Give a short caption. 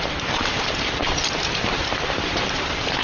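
Footsteps on a gravelly path strewn with fallen leaves: irregular crunches and scuffs.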